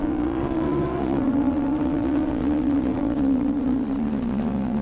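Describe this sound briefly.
Benelli 600i's 600 cc inline-four engine under hard acceleration.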